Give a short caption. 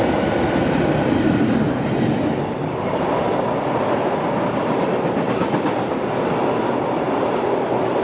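Freight train of tank wagons passing at speed close by: a continuous loud rumble with wheels clicking over rail joints.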